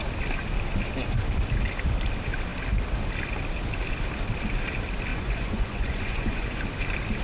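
Water washing and splashing along the hull of a sailing kayak moving under sail through choppy water, with a low, uneven wind rumble on the microphone.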